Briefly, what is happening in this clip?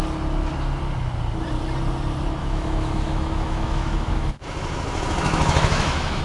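Honda PCX 160 scooter's single-cylinder engine running at low speed, heard from the rider's seat together with road and wind noise.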